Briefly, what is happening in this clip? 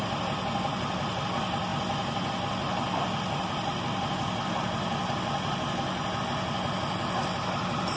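Tow truck's engine idling steadily, an even low drone with no change in pitch.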